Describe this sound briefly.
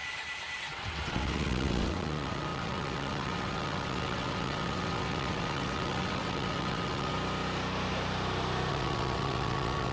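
Benchmark BG11500E generator's 457cc single-cylinder OHV gas engine being remote-started.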